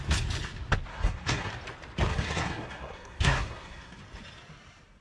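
A car rolling over on grass, its body slamming into the ground in a string of heavy thuds over about three and a half seconds, then the noise dies away.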